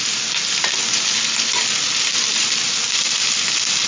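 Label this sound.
frying pan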